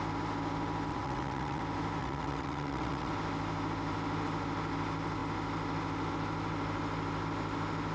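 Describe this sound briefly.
Heavy diesel engine running steadily at a constant speed.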